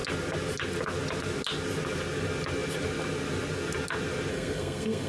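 Ketchup being squeezed from a plastic pouch over a wok of simmering pan juices: a steady bubbling hiss with scattered sharp clicks and crackles.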